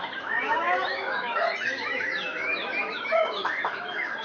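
Many caged songbirds, white-rumped shamas among them, singing over one another: a dense tangle of quick whistles and chirps with no break.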